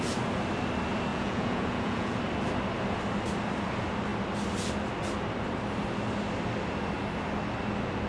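Husky 600-ton preform injection molding machine running: a steady machinery hum and noise, with a few short hisses about half a second in, twice around five seconds in, and near the end.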